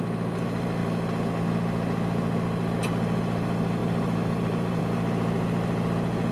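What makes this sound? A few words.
tractor engine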